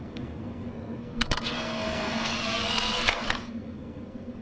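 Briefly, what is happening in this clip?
A camera's shutter clicks.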